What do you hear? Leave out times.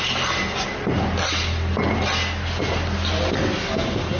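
Mason's steel trowel and straightedge bar working fresh cement plaster on a concrete block: repeated rough rubbing and scraping strokes with sharp taps in between.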